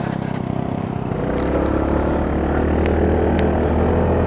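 Single-cylinder Piaggio scooter engine running; about one and a half seconds in its note changes and it grows slowly louder as the scooter moves off.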